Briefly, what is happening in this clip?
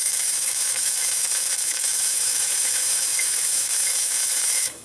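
Electric arc welding a tack on a steel Jeep frame patch: after a low hum.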